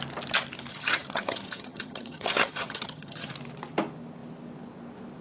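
Foil wrapper of a 2009-10 Panini Crown Royale basketball card pack crinkling and tearing as it is ripped open, busiest over the first three seconds, with one sharp click about four seconds in.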